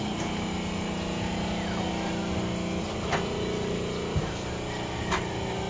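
A steady motor hum runs throughout, with three short sharp clicks in the second half.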